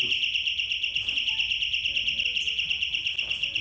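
Electric doorbell ringing nonstop: one high, trilling tone that pulses about eight times a second.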